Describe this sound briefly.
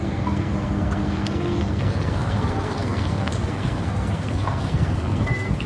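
Hot milk poured slowly in a steady stream from a glass jug into a porcelain teacup over salep powder.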